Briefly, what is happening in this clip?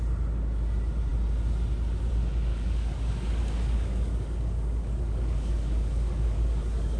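PDQ Tandem Surfline touchless car wash heard from inside the car: a steady low rumble of high-pressure water spray against the car's body and glass.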